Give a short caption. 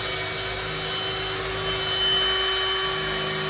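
Small electric power tool motor running steadily with a high whine.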